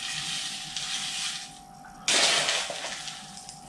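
Granular bonsai soil being handled with a plastic scoop: a soft gritty rustle as it is scooped from an enamel bowl, then a sudden louder rush of grains poured into a bonsai pot about two seconds in, trailing off.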